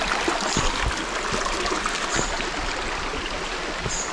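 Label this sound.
stream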